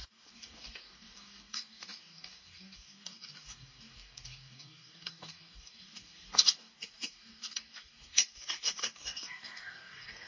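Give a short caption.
A metal ladle and spoon clink and scrape against a cooking pot and an enamel bowl as soup is stirred and served, over the steady hiss of the pot boiling.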